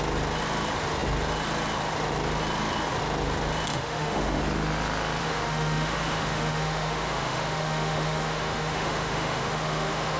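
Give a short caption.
Powermate Vantage 7000 portable generator's small gasoline engine running steadily, just after its diodes and capacitor were replaced.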